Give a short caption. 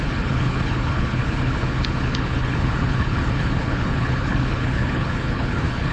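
Steady low hum and rumble of large vehicle engines running, as from fire engines idling and pumping at a building fire.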